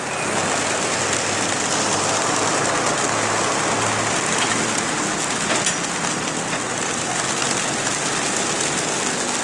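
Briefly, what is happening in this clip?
Wings of a large flock of racing pigeons flapping as they pour out of a transport truck's crates and take off together.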